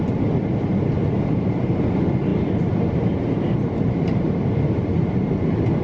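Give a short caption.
Steady roar of a jet airliner's engines and rushing air heard inside the passenger cabin at a window seat over the wing, with a faint steady whine above the roar.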